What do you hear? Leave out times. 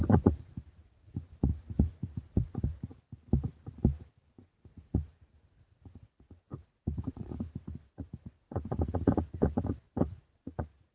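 Irregular low rumbling and dull thumps on the microphone, coming in bursts with short quiet gaps.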